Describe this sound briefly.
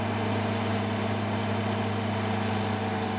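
Cummins NTA-855 six-cylinder turbo diesel of a Ford Versatile 946 tractor running.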